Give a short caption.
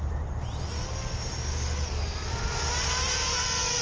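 Small brushless motors and propellers of a 3D-printed 210-size FPV quadcopter whining in flight, the pitch wavering with the throttle.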